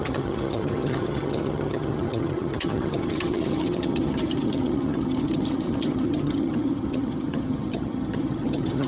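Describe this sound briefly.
Interior noise of a Volkswagen Jetta Hybrid on the move: a steady mix of road noise and the loud ventilation blower, with scattered light clicks and ticks through the first two-thirds.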